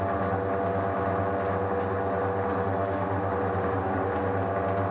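Centre lathe running with a shaft spinning in its three-jaw chuck: a steady, unchanging hum from the motor and headstock gearing.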